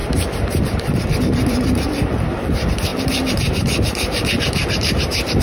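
A hand-held foot file scraping back and forth across the skin of a heel, filing off dead skin in quick repeated strokes, several a second. The strokes grow crisper about halfway through.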